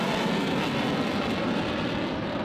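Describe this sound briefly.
F-14 Tomcat fighter jet making a low pass in afterburner.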